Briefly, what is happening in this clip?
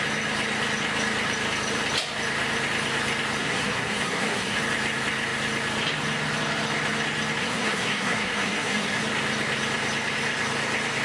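Kubota B2301 compact tractor's three-cylinder diesel engine running steadily while the front loader bucket is raised, tilted and lowered.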